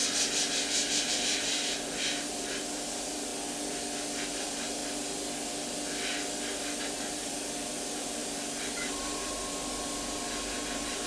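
Airbrush spraying paint: a steady hiss of air over a steady mechanical hum. About eight and a half seconds in, a further low hum and a steady higher tone join in.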